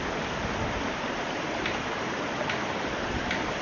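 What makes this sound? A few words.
stream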